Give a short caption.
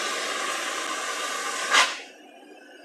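Truck cab noise while driving: steady engine and road noise.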